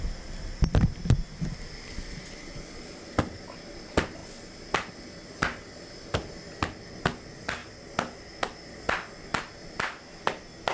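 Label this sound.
flip-flop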